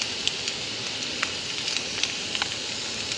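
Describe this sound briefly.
Eggs with cheese and jalapeños sizzling in a small pot over a canister gas burner: a steady hiss with scattered small crackles and pops, hot enough that the eggs are starting to brown.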